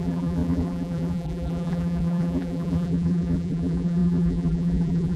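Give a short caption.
Low, steady rumble of distant engines, their tones shifting in pitch now and then.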